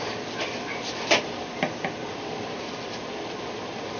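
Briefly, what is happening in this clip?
Handling noise: light clicks and taps of a CD and a clear plastic tube being moved and set down on a clear plastic sheet.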